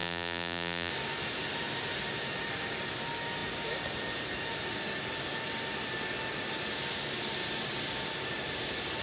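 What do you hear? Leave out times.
Granite CNC router spindle spinning a diamond tool with a steady whine, while an abrasive dressing stick is swept against the diamonds and makes a steady grinding hiss as it knocks the glaze off them.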